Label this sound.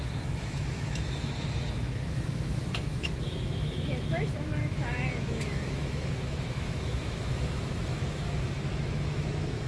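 traffic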